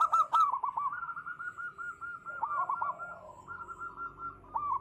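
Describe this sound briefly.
Several zebra doves (perkutut) cooing over one another.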